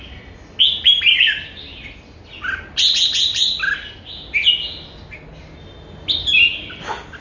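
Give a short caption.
Red-whiskered bulbul singing.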